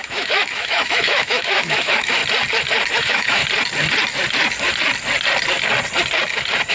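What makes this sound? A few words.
hand saw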